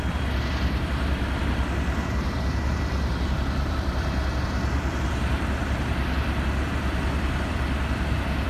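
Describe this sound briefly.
Helicopter in flight: a loud, steady low rotor and engine drone with a thin, steady high turbine whine over it.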